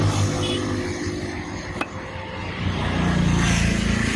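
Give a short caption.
Motor vehicle engines running close by, a steady low hum that swells and fades several times as traffic passes. A few sharp knocks, a cleaver striking a wooden chopping block, stand out now and then.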